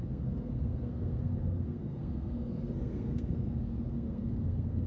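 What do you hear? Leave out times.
A car travelling at highway speed: a steady low rumble of road, tyre and engine noise, with a faint steady hum running through it.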